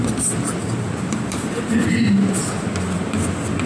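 Chalk writing on a chalkboard: faint taps and scratches as the strokes are made, in a small room. A brief faint murmur of a voice about halfway through.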